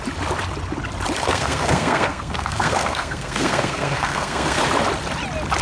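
Small waves lapping and washing up onto a sandy shore, an uneven hiss of moving water that swells and fades.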